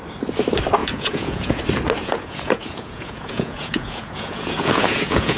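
Hurried footsteps across a grass field with rustling handling noise, and three sharp knocks about one and a half to two and a half seconds in.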